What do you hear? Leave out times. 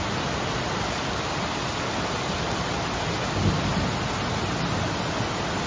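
Heavy rain pouring steadily, an even hiss of many drops hitting a surface.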